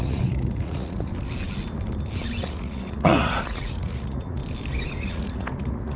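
Fishing reel being wound, a steady ratcheting whir of its gears, over a low rumble. About halfway through there is one brief, louder sound that sweeps up in pitch and falls back.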